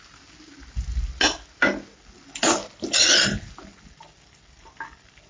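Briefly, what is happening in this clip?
Metal spatula scraping and knocking against a metal kadai as cooked pea curry is scooped out onto a plate: a string of short scrapes.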